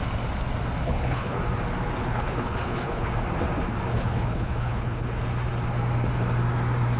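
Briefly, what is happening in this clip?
Road noise inside a moving car: a steady low drone of tyres and engine under a broad rush of passing air and traffic.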